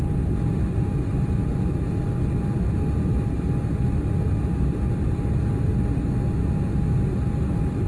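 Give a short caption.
Steady cabin noise of an Embraer E195 jet climbing after takeoff: a deep, even rumble of engines and airflow, with a thin, steady whine running through it.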